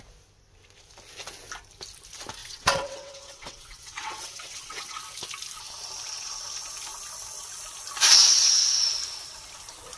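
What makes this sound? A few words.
running water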